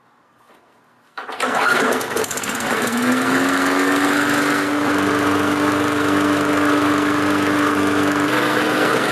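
Briggs & Stratton 3.5 hp single-cylinder lawnmower engine starts about a second in, revs up and runs steadily at just under 3,000 rpm, a little slower than it should be set. Near the end it winds down.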